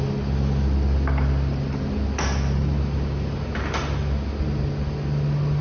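Steady low machine hum, with a few sharp clinks of a metal spoon against glass topping jars, the loudest about two seconds in.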